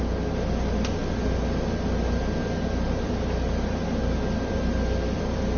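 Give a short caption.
Steady machine hum and hiss, like a fan running, with a faint steady high whine over it.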